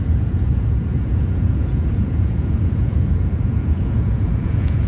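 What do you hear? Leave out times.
Cabin noise of a Boeing 787 on its takeoff roll and climb-out: a steady, loud low rumble from its Rolls-Royce Trent 1000 engines at takeoff thrust.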